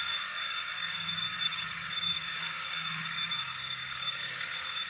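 Wahoo KICKR Core direct-drive smart trainer and the bike's chain drivetrain whirring steadily while pedaled, with a faint high whine; the trainer is still super quiet after 200 hours of use. The sound drops away suddenly near the end.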